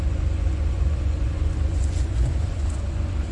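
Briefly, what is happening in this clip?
Scania R450's inline-six diesel engine idling steadily with a low rumble.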